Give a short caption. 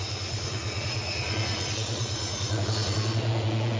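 Tilt arbour bench saw with a contra-rotating scoring saw running steadily, ripping a melamine-faced chipboard panel fed with a push stick.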